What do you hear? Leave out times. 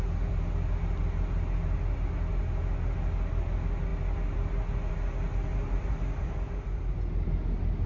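Steady low rumble of a large car ferry's engines and onboard machinery running at the berth, with a faint hum over it.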